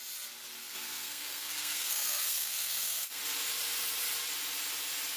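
Angle grinder running with its disc cutting: a loud, steady hiss with the motor's whine underneath. It breaks off for an instant about three seconds in, then carries on.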